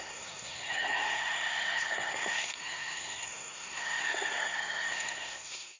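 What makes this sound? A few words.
insects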